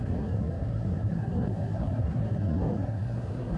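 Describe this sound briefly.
Manila MRT-3 train running between stations, heard from inside a packed carriage: a loud, steady rumble of the moving train with a faint murmur of passengers.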